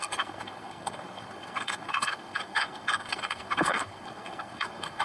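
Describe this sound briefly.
Spatula spreading whipped cream in a glass baking dish, with irregular light clicks and taps as it touches the glass.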